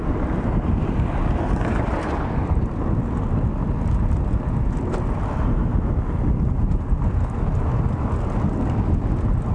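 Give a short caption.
Wind buffeting the microphone and tyre rumble from a mountain bike riding over broken, patched asphalt, a steady low rush with a few sharp knocks as the bike hits bumps.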